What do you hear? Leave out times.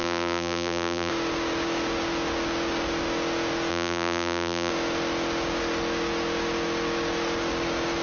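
Stock car V8 engine running at a steady high speed around the oval, heard from inside the cabin. It makes a loud, constant drone whose pitch barely changes, over heavy wind and road noise.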